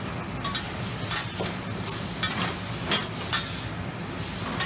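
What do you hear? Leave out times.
Noodles stir-frying on a Mongolian barbecue flat-top griddle: a steady sizzle under irregular sharp clacks and scrapes of steel spatulas on the hot steel plate.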